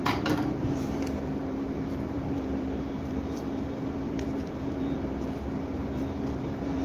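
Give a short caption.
A steady low machine hum, with faint crinkling and a few clicks from hands handling shiny foil ribbon on a cardboard ring.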